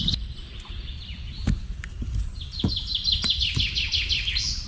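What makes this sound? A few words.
songbird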